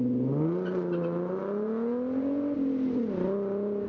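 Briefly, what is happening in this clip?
Ford Mustang Shelby GT500s' supercharged V8 engines running loud as the cars pull away.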